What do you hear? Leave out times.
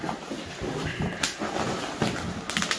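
Plastic bubble wrap being handled and pulled out of a cardboard box: rustling.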